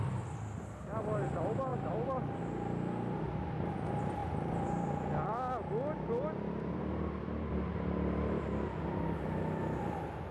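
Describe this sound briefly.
A 9 hp go-kart's engine revving up and down through a lap.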